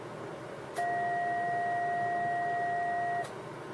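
Two-tone test signal from a K3 transceiver, keyed to drive a linear amplifier: a lower and a higher steady tone sound together for about two and a half seconds, starting about a second in and beginning and ending with a click, over steady background noise.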